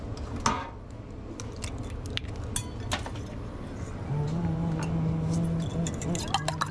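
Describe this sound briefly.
Fork beating eggs in a small stainless steel bowl.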